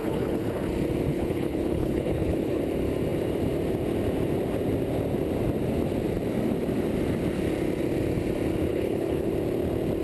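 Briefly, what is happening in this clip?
Kart engine running hard on track, its pitch dipping and climbing again as the kart brakes for corners and accelerates out of them, over a steady rumble of noise.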